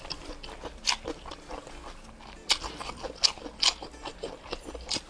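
A person eating close to the microphone: wet chewing and slurping mouth sounds, with many short, sharp smacks and clicks.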